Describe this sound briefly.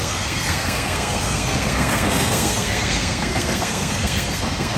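Freight cars of a long Norfolk Southern train rolling past at speed.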